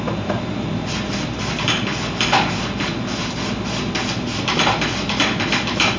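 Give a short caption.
Large 2-inch paint brush tapped and dabbed against a stretched canvas, laying on blue paint.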